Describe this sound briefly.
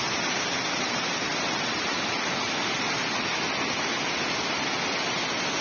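A tall cascading waterfall, about 77 metres of tiered drops over rock ledges, rushing steadily without a break.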